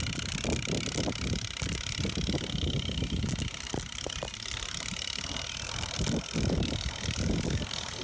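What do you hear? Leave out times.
Bicycle riding over grass and dirt: tyre rumble and wind buffeting the microphone.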